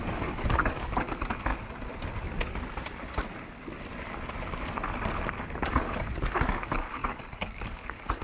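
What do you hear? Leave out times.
Downhill mountain bike ridden fast down a rocky gravel trail: tyres crunching and rolling over loose stones and dirt, with the bike rattling and knocking over rocks and roots, and wind rumbling on the helmet- or bike-mounted camera's microphone.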